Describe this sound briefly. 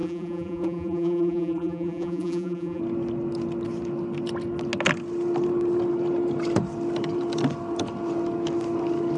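Steady motor hum holding one low note that rises slightly in pitch over the stretch, with a few sharp clicks and knocks on top.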